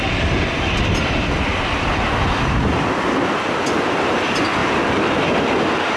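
Boeing 767 freighter's twin jet engines at takeoff thrust during the takeoff roll and rotation: a loud, steady jet rumble.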